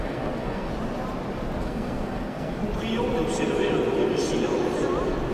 Pantheon. Rom
Standing under the central opening to the sky
Rome, Italy, May 2012